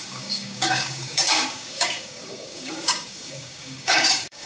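Light taps and clicks against a steel plate as a rolled shawarma wrap is handled and pinned with toothpicks: a handful of short knocks spaced irregularly, the loudest near the end.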